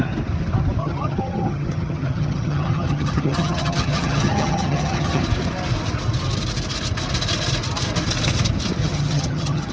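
Automatic car wash heard from inside the car: cloth strips of the wash rubbing and slapping over the windshield and body over a steady low rumble of the machinery. From about three and a half seconds in, a dense rapid patter and swish of the strips and water grows stronger.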